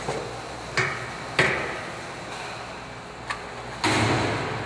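Metal clanks of a tug's hitch coupling onto a cart's tow bar: two sharp knocks about a second in, half a second apart, then a louder, longer clatter about four seconds in, over a low steady hum.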